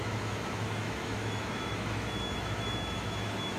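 Steady ship's engine-room machinery noise: a constant low hum under an even rushing noise, with a thin high whine.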